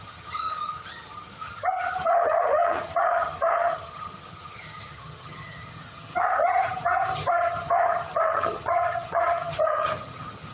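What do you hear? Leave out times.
A dog barking in quick runs of high-pitched yelps, in three bouts with short pauses between.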